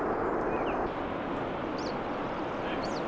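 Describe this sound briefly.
Small birds chirping over a steady rushing hiss of outdoor ambience.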